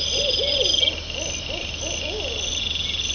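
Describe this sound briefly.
Night insects, crickets, chirping in a steady repeating pattern.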